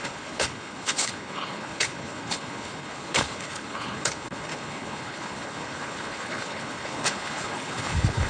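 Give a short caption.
A blade chopping open a green jelly coconut.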